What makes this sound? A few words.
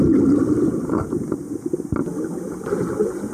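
water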